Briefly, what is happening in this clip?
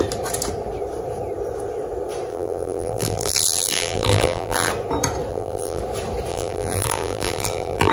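Light metallic clinks and clatters from a steel tape measure and a metal speed square being handled on a wooden board.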